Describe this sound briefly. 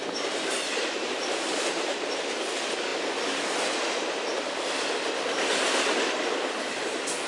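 Double-stack intermodal freight train rolling past, with the steady rumble of steel wheels on rail and irregular clacks as the well cars' wheels cross rail joints.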